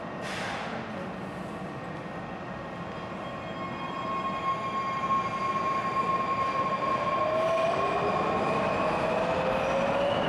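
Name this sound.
subway train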